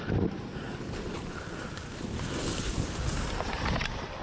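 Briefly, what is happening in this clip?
Steady wind noise on the microphone, a rumbling hiss.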